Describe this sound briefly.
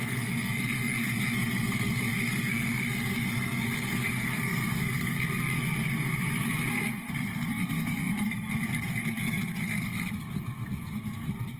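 Simulated Sherman tank engine played by a Model Sounds Inc. SFX6 sound module through the 1/6-scale model tank's speaker, running steadily as the model drives.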